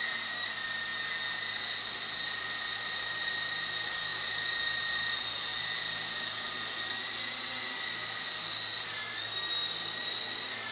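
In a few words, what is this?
RC helicopter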